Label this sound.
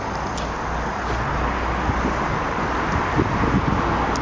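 ambient noise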